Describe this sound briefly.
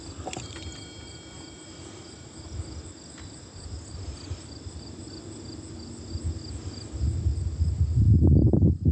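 Insects chirping in a steady, rapid, high-pitched pulse.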